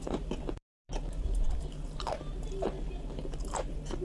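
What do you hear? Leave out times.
Close-miked eating: sharp crunches and chewing as cream-topped biscuits are bitten and chewed.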